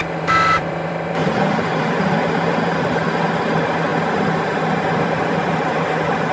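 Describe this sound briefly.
A few faint clicks.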